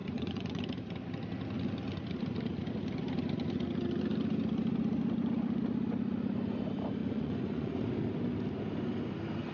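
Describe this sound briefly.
Engines of a long column of cruiser motorcycles riding in procession, many bikes running at once, their pitch rising and falling as riders speed up and pass.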